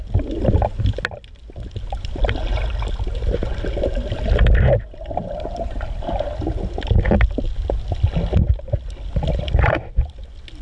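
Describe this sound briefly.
Muffled underwater water movement, sloshing and gurgling against the camera, with irregular knocks and thumps throughout and a low rumble beneath.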